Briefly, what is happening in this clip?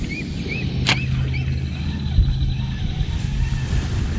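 Spinning reel being cranked to retrieve a topwater frog lure.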